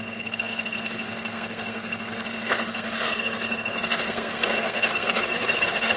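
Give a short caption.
BR Class 20 diesel locomotive, its English Electric 8SVT engine running as it comes up and passes hauling a train of coaches.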